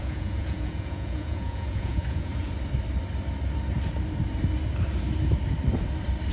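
Diesel passenger locomotives idling at the head of a standing train: a steady low rumble with a faint hum over it and a few light knocks.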